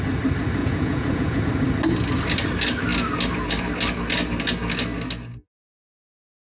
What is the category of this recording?
Sound effects > Other mechanisms, engines, machines